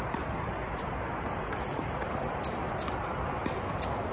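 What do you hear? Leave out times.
Tennis ball struck by rackets and bouncing on a hard court during a singles rally.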